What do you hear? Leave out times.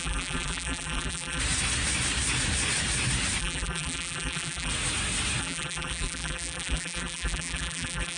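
Body filler on a car door being hand-sanded with a 3M sanding block and sandpaper: steady, rapid back-and-forth rasping strokes, over a continuous rush of air from the dust-extraction hose on the block.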